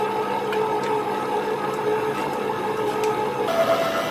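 Electric stand mixer's motor running with a steady whine as it beats cake batter in a stainless steel bowl. The whine steps up in pitch about three and a half seconds in.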